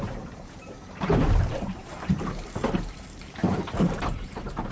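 Wind buffeting the microphone on an open boat, coming in irregular gusts about once a second, with water slapping the hull.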